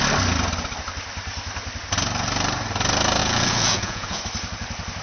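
Yamaha Rhino side-by-side's single-cylinder engine working under load as it crawls over creek rocks, revving up in two surges, at the start and again from about two to three and a half seconds in, then settling back to a steady low putt.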